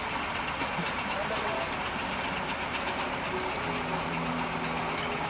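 Fire truck engine idling steadily.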